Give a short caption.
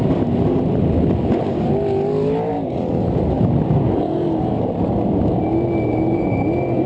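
Onboard sound of a dirt-track sprint car's engine running loud, its pitch rising and falling again and again through the laps.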